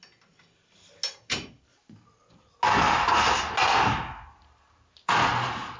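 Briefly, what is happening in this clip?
Steel scaffolding being put together: frames and perforated steel deck planks knocked and slid into place, giving irregular metal clanks, knocks and scrapes.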